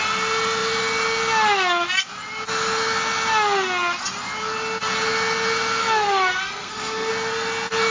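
Table-mounted router spinning a 3/4 inch straight bit, cutting a tenon in wood with repeated passes. Its steady whine sags in pitch three times as the bit bites into the board under load, and comes back up between passes.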